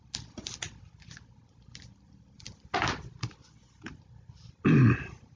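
Scattered faint clicks and knocks, then a short throaty sound from a person about four and a half seconds in, the loudest thing heard.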